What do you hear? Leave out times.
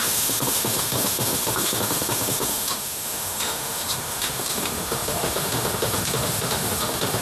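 Metal ladle scraping and clanking against a steel wok as pieces of meat are stir-fried, over a steady sizzle of hot oil.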